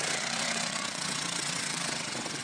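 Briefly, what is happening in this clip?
Trial motorcycle engines running and revving up and down as riders pick their way over rocks and roots, with the engine note rising and falling in places.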